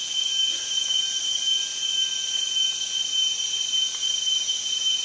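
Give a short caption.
Steady, unbroken chorus of forest insects: a high shrill held at several pitches at once.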